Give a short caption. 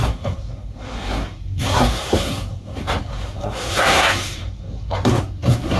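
Cardboard box being opened and handled by hand: rustling and scraping of the cardboard, with a few sharp knocks.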